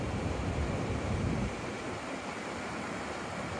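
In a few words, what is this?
river water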